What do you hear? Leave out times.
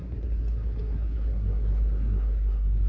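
Heavy diesel truck engine pulling up a steep hill in low gear, heard from inside the cab as a deep, steady rumble.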